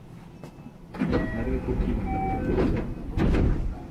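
Indistinct voices of people talking inside a train car, starting about a second in, with a brief louder burst of noise near the end.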